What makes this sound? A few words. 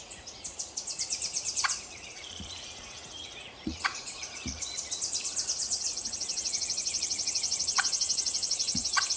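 turkey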